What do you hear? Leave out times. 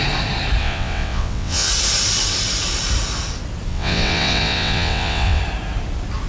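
Slow, deliberate "Darth Vader breathing" through the nose.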